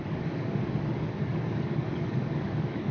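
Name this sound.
airliner cabin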